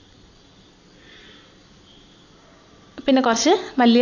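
A steady, thin high-pitched whine over quiet kitchen background, with a voice starting near the end.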